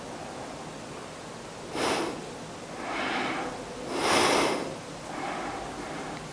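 A person breathing close to the microphone: a sharp intake about one and a half seconds in, then a few slower breaths in and out, over a faint steady hum.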